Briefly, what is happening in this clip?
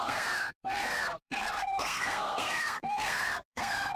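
White-breasted waterhen (ruak-ruak) calls played as a bird-trapping lure: loud, harsh croaking notes repeated without pause. Several brief silences cut them off abruptly.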